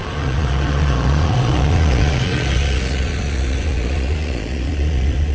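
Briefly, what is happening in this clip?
Pesa 620M diesel railcar pulling out and passing close by.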